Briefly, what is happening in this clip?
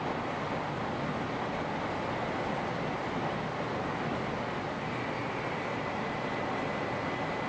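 500 series Shinkansen running at speed, heard from inside the driver's cab: a steady rushing running noise with a faint steady high tone over it.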